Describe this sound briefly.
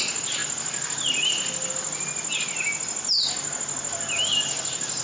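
Tropical rainforest ambience: a steady high-pitched insect trill.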